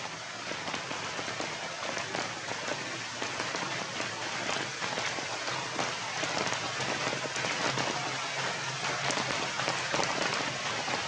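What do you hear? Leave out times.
Rain falling on leaves and ground, a dense patter of drops that grows steadily louder.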